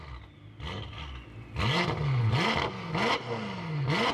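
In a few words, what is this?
car exhaust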